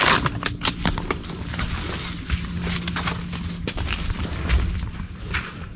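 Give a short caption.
Footsteps and scuffs of a person scrambling up rock boulders through brush, with scattered clicks and knocks of shoes and hands on stone.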